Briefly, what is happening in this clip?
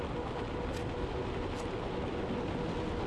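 Wind rushing over the microphone while a Onewheel GT-S electric board is ridden fast over packed dirt, with the tyre rolling and a faint steady whine from its hub motor. There are a few small clicks along the way.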